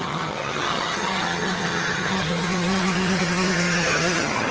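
Several 85cc two-stroke motocross bikes racing, their engine notes rising and falling over one another. One holds a steady note for a couple of seconds, and another revs sharply up near the end.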